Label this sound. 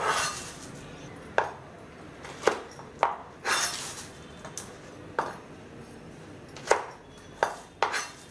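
knife, plastic bag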